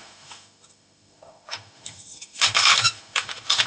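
Hard plastic parts of a Nerf Barricade blaster clicking and knocking as a shell piece is fitted on by hand: a couple of faint ticks, then a quick cluster of louder clicks in the last second and a half.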